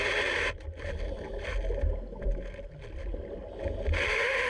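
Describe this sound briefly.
Stanley CS-06 hydraulic chainsaw running underwater while cutting a wooden piling, heard through the water. Its steady noise cuts out and comes back again and again.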